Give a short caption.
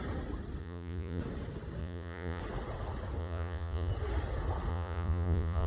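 Wind rumbling on the microphone over water rushing past the hull of a sailing multihull under way at sea.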